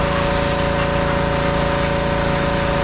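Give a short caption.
Pressure washer's motor and pump running steadily at an even pitch, with the hiss of the water spraying from the wand.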